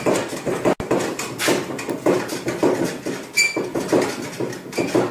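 Microfiber cloth rubbed back and forth over the glossy painted hood of a Chevrolet Cruze, squeaking and swishing in strokes about twice a second, with a sharper squeak near the middle.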